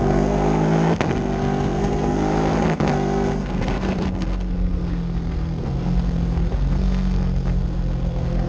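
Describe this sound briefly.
Onboard sound of a road vehicle's engine driving along a winding road.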